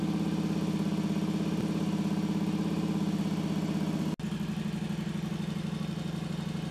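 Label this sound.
motorcycle engine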